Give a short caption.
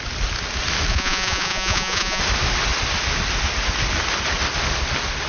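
Film sound-design ambience: a deep, fluctuating low rumble under a steady rushing noise, with no distinct events.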